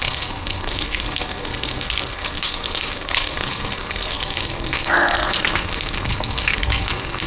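Meltwater dripping and trickling from thawing snow: a dense, steady patter of small drips and crackles.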